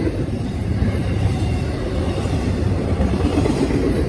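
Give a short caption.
Intermodal freight cars carrying trailers rolling past: a steady rumble of steel wheels on rail that swells and eases as the cars go by, with a few sharp clicks of wheels over the rail joints.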